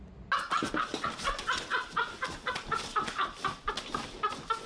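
Rapid chicken clucking, a quick irregular run of about four or five clucks a second, starting about half a second in.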